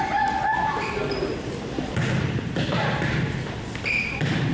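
A basketball bouncing on a gym floor, about four thuds in the second half, over the voices of players and spectators in the gym.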